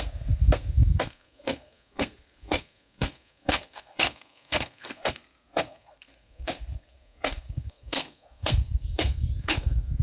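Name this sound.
bamboo knocking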